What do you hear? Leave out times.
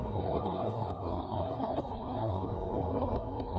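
Electric motor and propeller of a radio-controlled model warbird, an E-flite 60 brushless motor in a Phoenix Lysander, heard from a camera on the airframe, running at low power while the plane rolls over asphalt. Steady whirring with rumble and rattle from the wheels and airframe, and a faint motor whine that shifts pitch now and then.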